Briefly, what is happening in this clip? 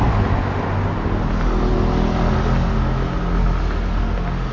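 Road traffic noise on a residential street.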